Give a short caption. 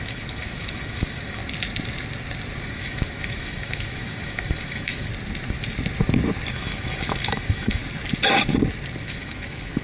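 Underwater sound picked up through a diving camera's housing: a faint steady hiss with scattered small clicks.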